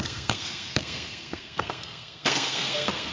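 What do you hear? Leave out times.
A basketball bouncing on a hardwood gym floor in an uneven rhythm, with short high squeaks from sneakers cutting on the boards.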